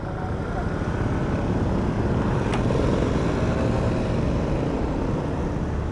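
A Honda Beat scooter's small single-cylinder engine running while riding, heard as a steady low rumble of engine and road noise that swells a little about one and a half seconds in. There is one sharp click about two and a half seconds in.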